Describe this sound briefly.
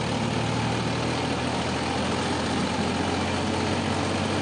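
Sonalika DI 745 tractor's three-cylinder diesel engine running while driving, heard close from the driver's seat.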